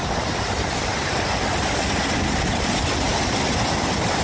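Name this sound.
ocean surf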